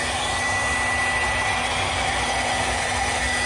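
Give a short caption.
Handheld hair dryer running steadily, blowing wet acrylic paint across a canvas: a rush of air with a thin high whine over it.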